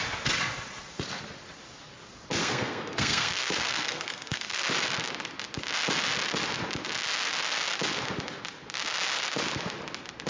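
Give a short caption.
Fireworks display heard close to the firing site: a rapid, overlapping stream of launch thumps, bangs and crackle from shells and batteries.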